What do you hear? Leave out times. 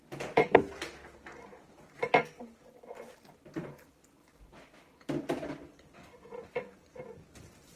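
Plastic water bottle being handled and drunk from, with scattered small clicks and knocks.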